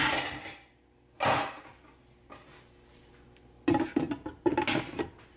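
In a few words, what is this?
pot lid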